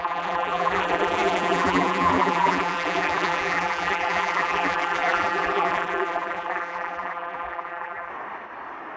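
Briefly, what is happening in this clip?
MARC commuter train, an electric locomotive hauling bilevel coaches, passing at speed.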